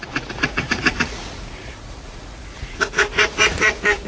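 Goose honking in quick, evenly spaced series: a short run of about eight honks at the start, then a longer run of about five honks a second from about three seconds in.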